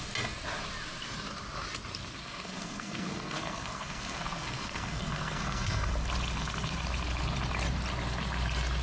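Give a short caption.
Potato donut deep-frying in hot oil: a steady sizzle and crackle as a slotted skimmer turns and bastes it.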